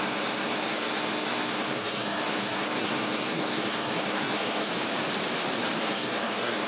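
Flash-flood water rushing steadily down a newly formed channel of rapids, an even, unbroken rush.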